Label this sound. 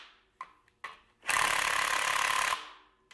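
impact wrench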